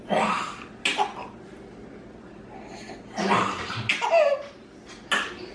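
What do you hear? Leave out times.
A baby laughing and squealing in reply to an adult's sharp, noisy vocal outbursts, in about ten short bursts.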